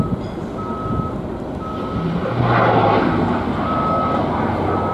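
A vehicle's reversing alarm beeping about once a second on a single steady tone. About two and a half seconds in, a brief swell of rushing noise rises over it, with a low rumble underneath throughout.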